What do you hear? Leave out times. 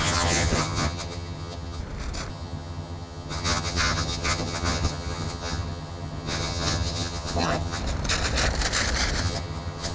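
Laekenois puppy digging and nosing in snow: bursts of quick crunching and scratching with short pauses between.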